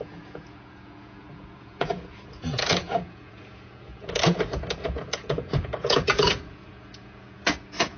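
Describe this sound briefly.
Ratchet wrench with a 17 mm socket clicking in short runs while undoing terminal nuts, with metal tools clinking.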